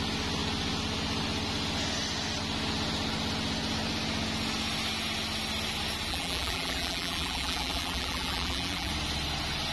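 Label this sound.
sawmill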